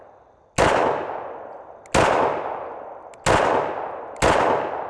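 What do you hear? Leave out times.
A Walther Creed 9mm pistol being fired one-handed.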